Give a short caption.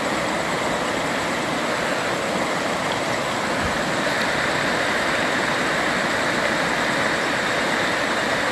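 River water rushing steadily over rocky rapids in the Chalakudy River.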